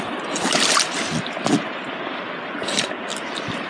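Shallow stream trickling over rocks, with a few short splashes and knocks as a trout is netted in a wooden landing net, the sharpest about three seconds in.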